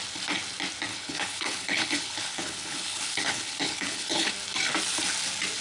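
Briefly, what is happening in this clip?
A steel spoon scraping and knocking irregularly against an earthenware pot as a frying tomato and spice mixture with curry leaves is stirred, over a steady sizzle.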